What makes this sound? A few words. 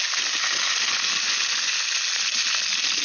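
frying food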